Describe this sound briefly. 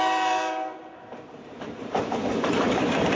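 Diesel-hauled freight train approaching and passing close by.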